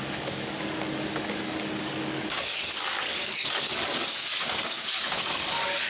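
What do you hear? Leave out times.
Leepack RT-110 rotary pouch packaging machine running: a dense, fast clatter of its mechanism with a steady hiss.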